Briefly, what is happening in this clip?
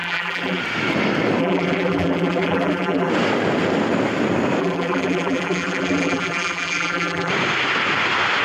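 McDonnell Douglas MD-11 trijet's engines on landing.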